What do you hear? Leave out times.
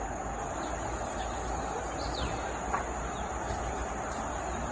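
Birds chirping.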